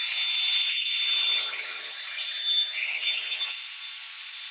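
Cordless 4.5-inch angle grinder with a 60-grit flap disc grinding along the steel cutting edge of a Honda HRR216 lawn mower blade to sharpen it, over the grinder motor's steady high whine. The rougher grinding eases off about three-quarters of the way through, leaving mostly the motor's whine.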